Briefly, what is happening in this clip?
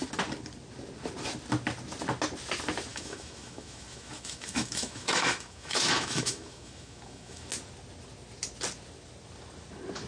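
Small clicks, taps and rustles of hands handling two taped-together dimes and a strip of servo tape.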